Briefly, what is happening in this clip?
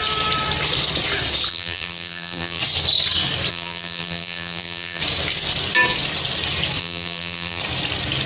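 Masala sizzling in oil in an aluminium karahi while a wooden spoon stirs and scrapes it, with scattered small clicks.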